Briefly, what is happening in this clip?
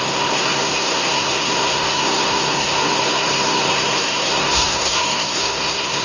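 Large band-saw headrig running and ripping a jackfruit log lengthwise, a steady machine and blade-in-wood noise.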